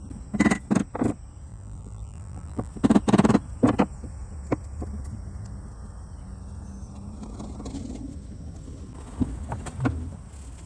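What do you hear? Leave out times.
Wood chisel working a pine loom frame, trimming away waste wood and dried glue.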